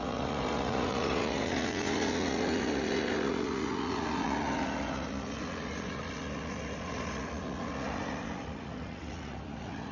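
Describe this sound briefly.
Small racing go-kart engines running at speed around a dirt oval.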